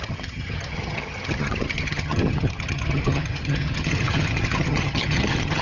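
Mountain bike being ridden over rough dirt trail: the bike rattling and clicking over bumps while the tyres rumble, louder from about two seconds in.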